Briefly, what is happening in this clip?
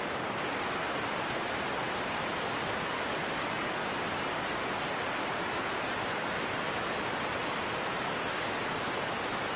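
Steady rushing wind noise on the microphone of a camera mounted on a moving motorcycle.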